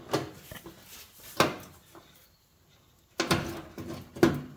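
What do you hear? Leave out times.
Hand tools clinking and scraping against metal fender bolts in short, separate bursts with quiet gaps, as stuck bolts are worked loose.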